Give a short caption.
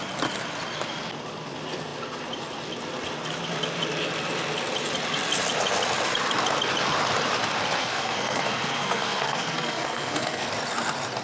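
00 gauge model train running along the track.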